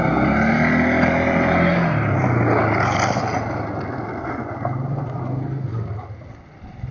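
ATV (four-wheeler) engine running and revving as it tows a couch across gravel, with the couch scraping and crunching over the stones. The engine pitch climbs, then drops about two seconds in, and the sound fades as the quad pulls away near the end.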